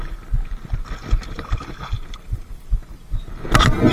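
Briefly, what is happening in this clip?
Handling noise on a body-worn camera.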